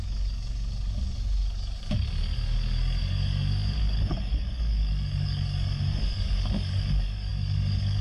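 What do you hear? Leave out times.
Off-road jeep's engine running as it drives over rough dirt ground, with a few sharp knocks as it jolts over bumps.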